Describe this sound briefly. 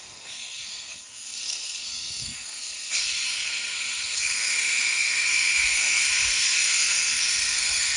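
Compressed air hissing through a compressor-driven venturi vacuum tool on a car's cooling system, drawing a vacuum to test whether the system holds before it is refilled.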